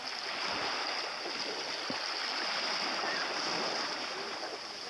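Small waves lapping in shallow sea water at the water's edge: a steady wash with a high hiss over it. A single sharp tap about two seconds in, and faint distant voices.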